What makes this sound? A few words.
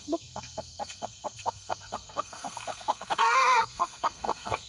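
chicken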